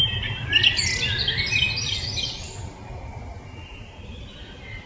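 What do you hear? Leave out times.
Small birds singing and chirping faintly, a run of short trills and chirps.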